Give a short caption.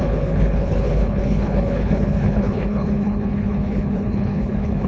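Bus engine and drivetrain running under way, heard from inside the passenger saloon.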